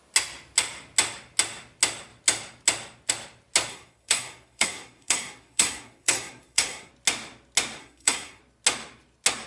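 Steady hammer blows on the steel front suspension of a 1970 Dodge Challenger, about two a second, each with a short metallic ring, knocking the upper ball joint loose from the steering knuckle.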